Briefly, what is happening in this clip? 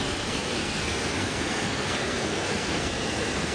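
Fast, muddy river rushing through rapids around boulders: a loud, steady rush of white water.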